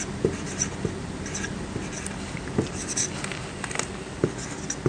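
Marker pen writing letters on a white surface: faint short scratchy strokes with light taps of the tip.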